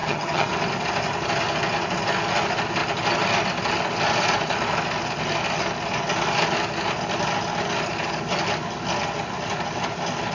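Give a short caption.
Benchtop drill press running steadily, a small twist bit drilling into steel held in a clamped drilling jig. The sound starts abruptly.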